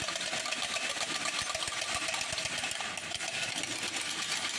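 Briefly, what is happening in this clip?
Wooden matraca, the Holy Week clapper rattle used instead of bells, being sounded.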